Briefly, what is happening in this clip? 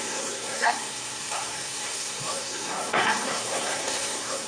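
Mushrooms sizzling as they fry in oil in a hot pan, a steady hiss with a few sharp knocks against the pan.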